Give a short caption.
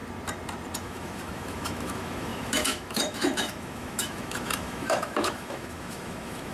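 Hand scraper scraping and knocking against the underside of a lawn mower deck, clearing out thick compacted grass clippings.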